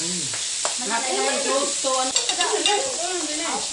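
Pork belly and bacon sizzling steadily on a tabletop grill plate, with a high-pitched voice coming and going over it.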